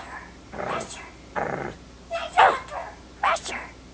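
A puppet dog from a children's TV show barking in a series of short yips, mixed with a toddler character's babbling voice, heard as the show's soundtrack.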